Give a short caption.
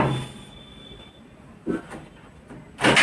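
An LG microwave oven's door being opened and handled.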